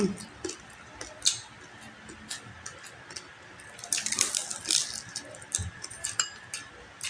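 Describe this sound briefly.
Close-up eating sounds: chewing and mouth clicks as rice and crispy deep-fried pork knuckle are eaten by hand.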